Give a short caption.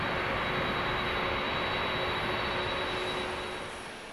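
Boeing 747-400 jet engines at takeoff power as the airliner climbs away: a loud, steady jet noise with a thin whining tone.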